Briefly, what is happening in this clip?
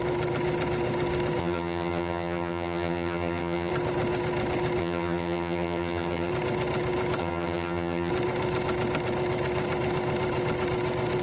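Electric sewing machine running steadily at speed, a constant motor hum with rapid, even needle strokes, as it top stitches a fabric strip in one continuous run.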